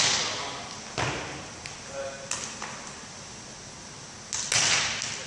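A volleyball smacked hard by an open hand, then a softer thud about a second later as it is passed off a player's forearms; the pair repeats near the end. Each hit echoes around the gym.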